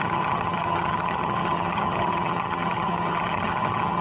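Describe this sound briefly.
Old red tractor's engine running steadily while the tractor drives along, heard close up from the hood, with an even engine note and a steady high whine over it.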